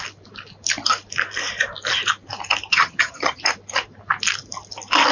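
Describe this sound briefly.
Close-miked eating: chewing and crunching food by mouth, with dense runs of wet mouth clicks and several louder crunchy bites.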